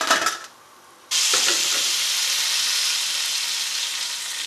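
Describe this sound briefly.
Medu vadas frying in hot oil, crackling as a wire strainer moves through them.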